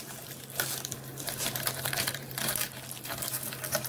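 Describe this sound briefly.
Hercules beetle and giraffe stag beetle scuffling on corrugated cardboard: irregular scratching and crinkling as their clawed legs grip and scrape the cardboard, with a few sharper clicks. A steady low hum runs underneath.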